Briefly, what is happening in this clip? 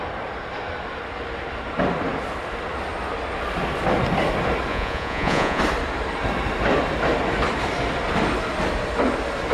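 R46 subway train pulling into the station: a rumble that builds as it nears, with irregular clacks of wheels over rail joints.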